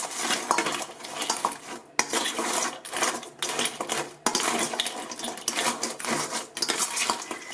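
A steel spoon stirring pieces of raw mud crab in a stainless steel bowl. The spoon and the hard crab shells clatter and scrape against the bowl continuously, with a few brief pauses.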